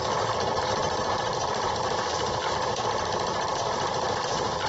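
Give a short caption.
Steady mechanical whirring with scattered clicks and crackles, the running noise of old film.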